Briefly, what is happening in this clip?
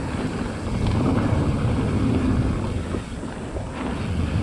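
Mountain bike descending dry dirt singletrack: wind buffeting the camera microphone over the rumble of tyres rolling on hard-packed dirt and gravel.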